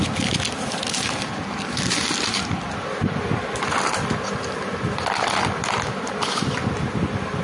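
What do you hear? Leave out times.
Plastic-wrapped boxes of sparklers being handled and unpacked: crinkling and rustling with scattered sharp crackles.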